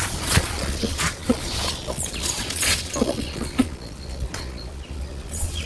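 Chickens clucking faintly in short, scattered calls, with light rustles and taps in dry fallen leaves.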